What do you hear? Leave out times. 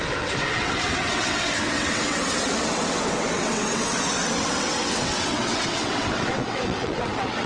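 easyJet Airbus A320-family jet airliner on final approach with gear down, passing low overhead.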